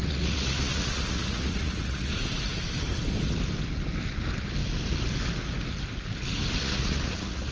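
Wind buffeting the microphone with a steady low rumble, over waves washing in repeated swells of hiss every few seconds.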